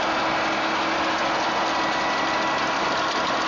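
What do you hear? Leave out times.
Diesel engine of a rubber-tracked farm tractor running steadily under load.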